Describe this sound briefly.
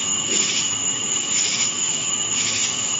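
Crickets chirping.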